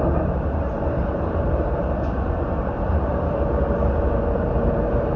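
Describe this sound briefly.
Dubai Metro train running between stations, heard from inside the car: a steady rumble of wheels and running gear with a motor whine that slowly falls in pitch.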